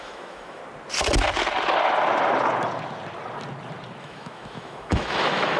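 A 6-inch Parente aerial display shell fired from a mortar. Its lift charge goes off with a boom about half a second in. About four seconds later the shell bursts high overhead with a single sharp bang.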